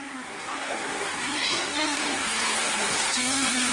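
A pack of racing bicycles streaming past close by: a steady rush of tyres on asphalt and air that grows louder as the bunch goes by.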